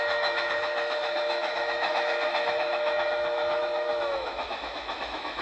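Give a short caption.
Steam locomotive whistle of Grand Trunk Western 4-8-4 No. 6325 sounding the grade-crossing signal, long, long, short, long, several notes at once, over the steady noise of the approaching train. It is heard played back through a laptop speaker.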